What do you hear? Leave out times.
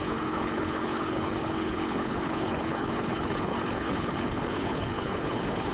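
Off-road vehicle engines running at a steady speed.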